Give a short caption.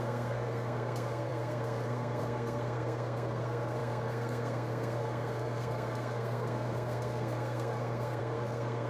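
Steady low mechanical hum, unchanging throughout, with a few faint soft ticks scattered over it.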